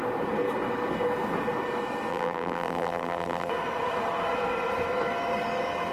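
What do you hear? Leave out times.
Running sound inside a JR East E233-series electric train: the steady rumble of wheels on rail under several steady whining tones from the traction motors.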